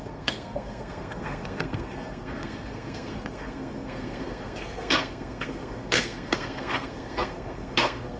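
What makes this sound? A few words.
boiling water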